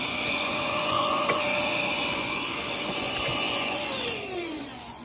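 Small handheld vacuum cleaner running steadily as it sucks up dust, then switched off about three and a half seconds in, its motor whine falling in pitch as it spins down.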